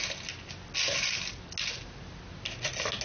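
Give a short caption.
Hands handling a small piece of leather: about ten short, irregular scraping and rustling sounds.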